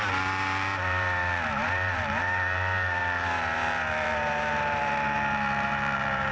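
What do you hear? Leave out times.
2015 Yamaha R1's crossplane inline-four engine heard onboard, held in third gear, its revs rising and falling over and over as the throttle is opened and closed through the bends, over a steady rush of wind.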